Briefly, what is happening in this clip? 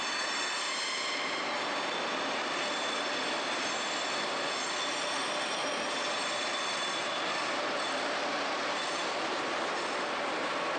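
Ouigo double-deck TGV train moving along a station track, wheels squealing in repeated high screeches over a steady rail rumble.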